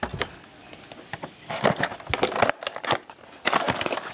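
Cardboard box being handled and its end flap pulled open: scraping, rustling and clicks in two bunches, about two seconds in and again near the end.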